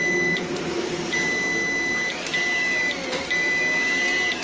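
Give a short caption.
Mustool MT15S multimeter's continuity buzzer beeping at a high pitch as the test probes make and break contact.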